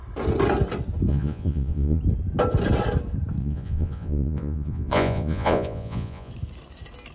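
Lumps of charcoal clinking and rattling against each other and the steel mangal as they are stirred with a poker, in three short bursts a couple of seconds apart, over a low rumble of wind on the microphone.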